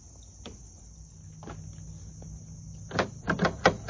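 Steady high-pitched chirring of insects in the background. Near the end come a cluster of sharp clicks and knocks, the loudest sounds here, from tools being handled against the car.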